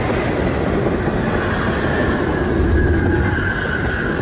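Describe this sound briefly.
Subway train running into a station: a steady rumble of wheels on rail.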